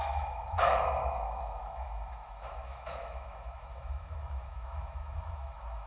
Utena, Lithuania, metallic football gates
light rain. contact microphones placed on metallic football gates on kids playground
2 July, ~17:00